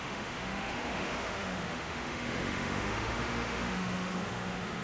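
Road traffic: cars driving past close by, a mix of engine hum and tyre noise that swells to its loudest around the middle and eases off near the end.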